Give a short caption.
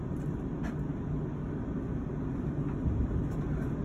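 Steady low rumble like an idling engine or traffic.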